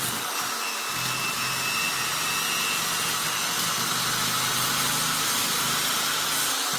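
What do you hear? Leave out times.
Electric drill running steadily, its spinning twist bit held sideways against a fish and scraping off the scales, a continuous whir with scraping and a slight wavering in pitch. The fish is still partly frozen on this side.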